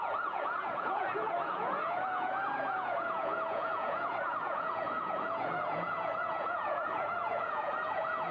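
Emergency vehicle siren yelping fast and steadily, at about four sweeps a second, with a second, slower wavering siren tone over it from about a second in. Both cut off abruptly near the end.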